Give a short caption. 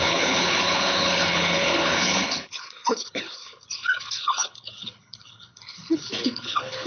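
A dog whining and yelping in short, bending cries.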